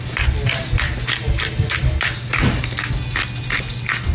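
Pepper grinder being turned to season the chicken, clicking steadily about four times a second.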